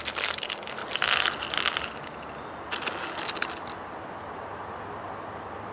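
Plastic snack packet crinkling as it is handled and opened, in two spells of crackling, the second about two and a half seconds in.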